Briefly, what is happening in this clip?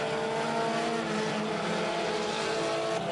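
A pack of USRA Tuner compact race cars with four-cylinder engines running on a dirt oval. Several engine notes overlap, rising and falling in pitch as the cars accelerate and lift.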